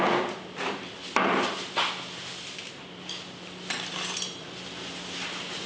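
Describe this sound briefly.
Chopsticks and tableware knocking and clinking against plates and the table: a handful of separate sharp knocks, over a low steady hum.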